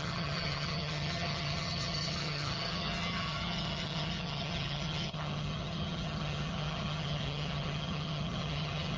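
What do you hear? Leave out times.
Portable swing-blade sawmill's petrol engine running steadily at working speed as its circular blade saws along a walnut log.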